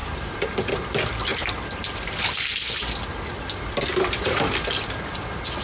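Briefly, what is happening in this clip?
Water poured from a jug over a wet Labrador's coat, splashing and dripping onto the paving in several short bursts.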